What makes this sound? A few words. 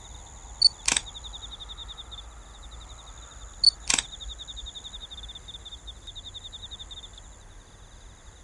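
camera shutter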